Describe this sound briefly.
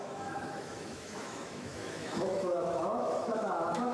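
A man talking steadily, in the manner of live race commentary.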